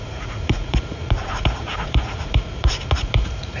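Stylus tip tapping and ticking on a tablet's glass screen while handwriting: about a dozen sharp, light clicks at uneven intervals.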